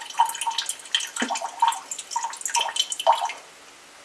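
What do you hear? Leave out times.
Kitchen faucet turned on and run into a mug, the stream splashing and plopping irregularly as the mug fills.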